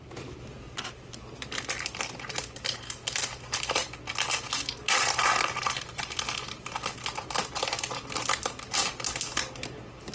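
A trading card pack wrapper being torn open and crinkled: a dense run of crackles, with the loudest tear about five seconds in.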